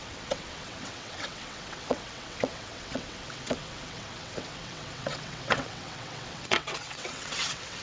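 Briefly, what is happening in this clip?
Pork sizzling on a large iron griddle.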